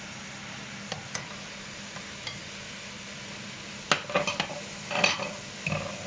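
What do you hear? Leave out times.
Potato chips deep-frying in hot oil in a pan: a steady sizzle and bubbling over a low hum. A few light ticks come early.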